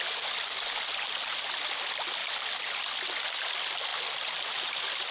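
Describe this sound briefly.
A rocky stream flowing over and around boulders: a steady rush of water.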